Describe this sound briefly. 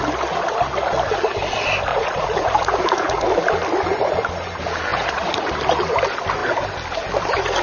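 Small river running past the bank, a steady rush of flowing water.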